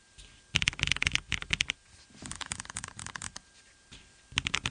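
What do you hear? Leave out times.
Typing on Lofree Flow and Flow Lite low-profile mechanical keyboards.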